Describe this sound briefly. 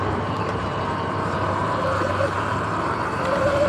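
Sur-Ron X electric dirt bike's motor whining under wind and tyre noise.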